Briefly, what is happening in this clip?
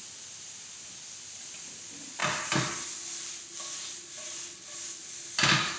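Kitchenware clatter as metal tongs and a metal plate are handled beside a frying pan.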